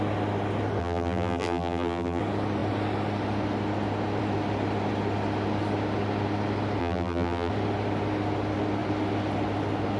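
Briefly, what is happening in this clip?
British Rail Class 45 diesel-electric locomotive 45041's Sulzer twin-bank diesel engine idling steadily while standing, a loud, even drone heard close beside the engine-room grille.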